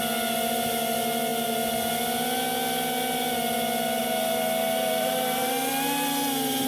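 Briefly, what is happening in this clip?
FPV quadcopter's electric motors and propellers whining steadily, heard from the drone's own camera.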